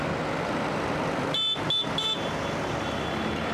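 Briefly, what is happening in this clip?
Diesel engines of many farm tractors running as they drive slowly past in a convoy, with horn toots and several short bursts of high beeping now and then.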